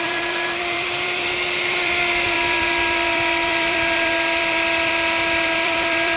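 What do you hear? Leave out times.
Prescott electric plunge router running at speed with a steady high whine, its bit cutting into wood.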